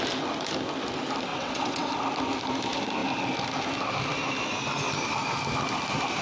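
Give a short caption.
Sound decoder of a Bachmann LMS Patriot model locomotive playing a three-cylinder LMS steam sound file through a small megabass speaker in the tender: fast chuffing as the model runs past, with sharp clicks of its wheels over the model track.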